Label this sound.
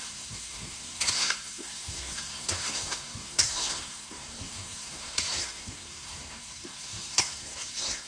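frying food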